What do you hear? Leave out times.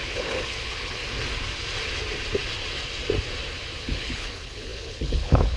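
Vermicelli noodles and prawns sizzling steadily in a wok.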